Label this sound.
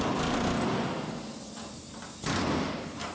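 air chisel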